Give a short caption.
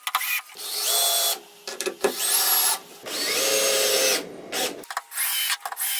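Cordless Makita drill-driver driving screws into pine slats.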